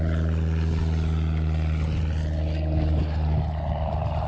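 A motor's steady, low engine hum, its higher overtones fading over the first couple of seconds, with a few light knocks about three seconds in.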